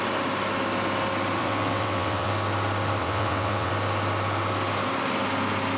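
Ford TW-30 tractor's turbocharged six-cylinder diesel running steadily at working revs while pulling a harrow, heard from inside the cab as an even, loud drone.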